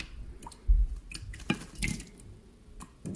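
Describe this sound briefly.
European goldfinch bathing in a shallow stainless steel dish, splashing water in short bursts.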